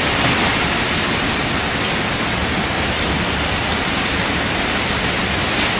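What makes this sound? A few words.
rain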